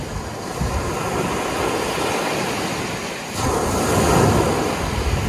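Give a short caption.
Ocean surf.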